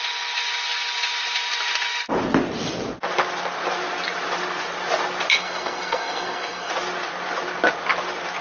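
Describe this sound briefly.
Light kitchen handling sounds: scattered clicks and knocks of food and utensils being worked on a counter, over a steady hum.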